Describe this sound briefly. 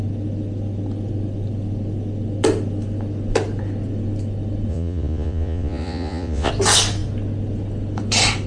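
Steady low hum.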